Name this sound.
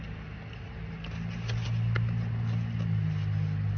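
vehicle engine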